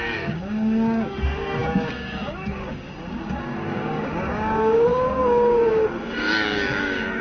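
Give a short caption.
A herd of beef cattle mooing, many calls overlapping one after another with hardly a pause.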